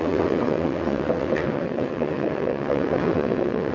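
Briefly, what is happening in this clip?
Freight train of autorack cars rolling past at close range: a steady, loud rumble of steel wheels on the rails, broken now and then by short sharp clanks.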